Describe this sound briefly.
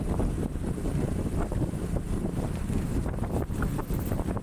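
Small motorcycle engine running steadily while being ridden at road speed, with wind rushing over the microphone.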